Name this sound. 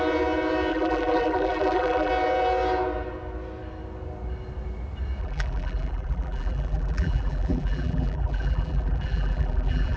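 freight train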